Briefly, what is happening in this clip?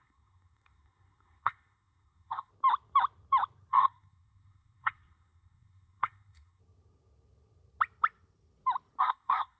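Turkey clucks and yelps.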